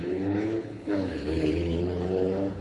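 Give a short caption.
A car passing close by with its engine accelerating.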